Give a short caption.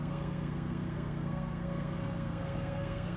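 Zero-turn lawn mower engine running loud and steady at high speed while one mower tows the other.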